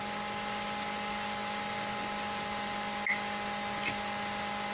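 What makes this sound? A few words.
clicks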